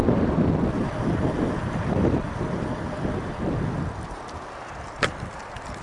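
Gusty wind buffeting the microphone of a bicycle-mounted action camera while riding, easing off after about four seconds. A single sharp click comes about five seconds in.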